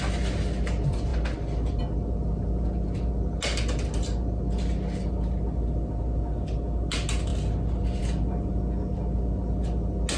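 Three light taps about three and a half seconds apart: crumpled paper balls landing on a table, over a steady low room hum.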